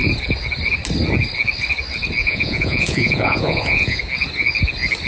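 Night chorus of frogs and insects calling, a steady rapid pulsing trill, with three sharp clicks about two seconds apart and low rustling from handling.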